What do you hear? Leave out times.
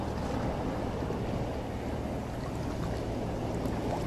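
Shallow seawater lapping and sloshing among rocks at the tide line, with a steady low wind rumble on the microphone.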